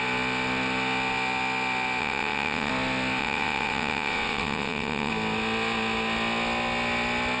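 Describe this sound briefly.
Ducati 1199 Panigale's 1198 cc L-twin engine running hard at high revs, with wind rushing past the bike.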